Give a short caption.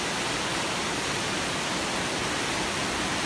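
A river in spate rushing over a weir: the steady, even rush of white water.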